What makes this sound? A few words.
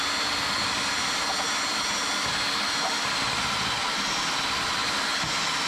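drill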